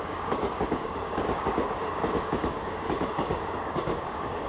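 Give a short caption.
WAP-4 electric locomotive and its express coaches passing at speed.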